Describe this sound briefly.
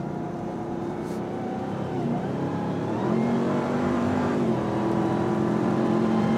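Ram TRX's 6.2-litre supercharged V8 under hard acceleration, heard from inside the cab.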